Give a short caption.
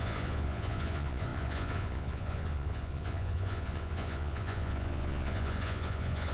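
Engine of a small, noisy jeep running steadily as it is driven along.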